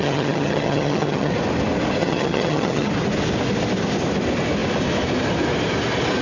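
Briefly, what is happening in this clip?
Freight cars of a manifest freight train rolling past close by: a loud, steady rumble of steel wheels on the rails, with a clickety-clack over the rail joints.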